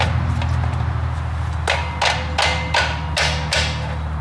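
Metal tools clinking against the flywheel of a small-block Chevrolet V8: a run of six sharp, ringing clinks over about two seconds midway through, and one more near the end. A steady low hum runs underneath.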